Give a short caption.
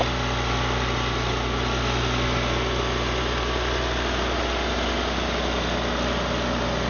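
Case 580B tractor loader backhoe's engine running at a steady speed as the machine drives around, an even, unchanging low hum.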